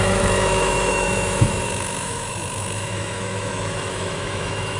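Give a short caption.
Scale RC Airwolf model helicopter in flight: a steady high-pitched whine with rotor sound.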